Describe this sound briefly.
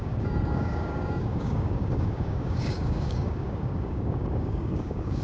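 Steady wind noise rushing over the microphone in flight, a loud, even rumble.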